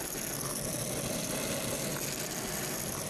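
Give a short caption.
Longboard wheels rolling fast over asphalt, a steady rumble with a few faint ticks.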